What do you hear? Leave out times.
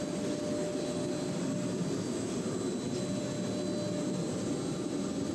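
Hairline brush polishing machine running steadily, its brush roller turning while a metal plate feeds through on the conveyor to take a hairline finish. A low, even whir.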